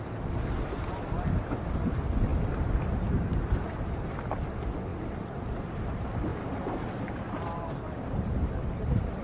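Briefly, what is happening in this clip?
Wind buffeting the microphone over choppy open sea, with the wash of waves.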